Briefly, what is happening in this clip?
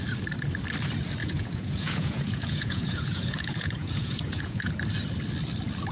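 A hooked fish being reeled in on a spinning rod from a small boat, the fish splashing at the surface.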